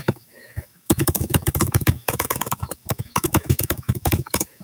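Typing on a computer keyboard: a quick, irregular run of key clicks lasting about three and a half seconds, starting about a second in.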